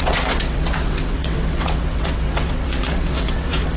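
Light, irregular clicks and taps from a wooden embroidery hoop being handled, with a small cluster of them at the start. A faint steady hum runs underneath.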